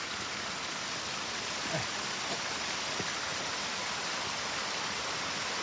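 Mineral spring water running and splashing down a small cascade over mineral-crusted terraces: a steady, even hiss, with a few faint taps about two and three seconds in.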